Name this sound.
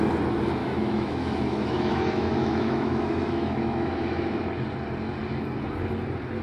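race car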